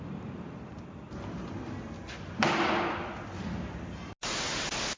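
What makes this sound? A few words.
static noise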